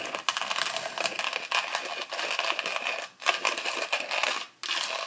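Coffee beans cracking and crunching between the ceramic burrs of an OrJoe hand-cranked coffee grinder set to a coarse grind: a steady, dense crackle as the handle is turned, with brief breaks about three and a half and four and a half seconds in.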